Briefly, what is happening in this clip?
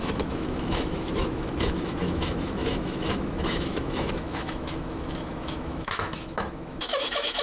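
Hand tools scraping and filing a violin's wooden top, with small ticks and knocks of the tool against the wood.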